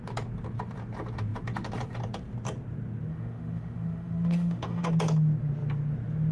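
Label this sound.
hand tools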